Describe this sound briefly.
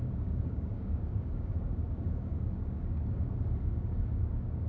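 Car driving on a highway: a steady low rumble of road and engine noise.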